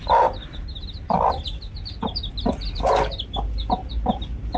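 A desi hen clucking in short notes, with three longer, louder calls, while her chicks peep rapidly and continuously in high, thin notes. The hen is wary and guarding her chicks.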